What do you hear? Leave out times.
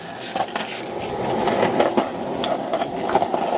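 Skateboard wheels rolling on concrete.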